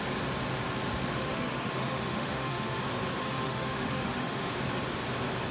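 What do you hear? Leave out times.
Steady running noise of a ventilation fan.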